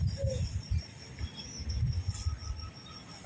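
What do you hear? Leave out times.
An insect chirps in a steady, high-pitched pulsing trill.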